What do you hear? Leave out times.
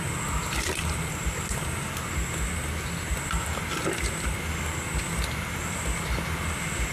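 Scattered light knocks and clatters of fish heads and vegetables being handled and put into a clay cooking pot, over a low rumble and a steady, pulsing high-pitched drone.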